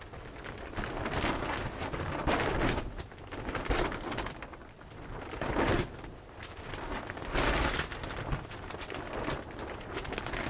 In a plastic greenhouse, Taavi Tulev
30 September 2009, 22:38